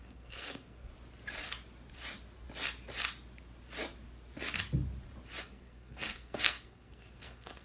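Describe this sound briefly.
Fingers brushing over a patch of reversible flip sequins on a board book page, a faint run of short scratchy swishes as the sequins flip from one colour to the other.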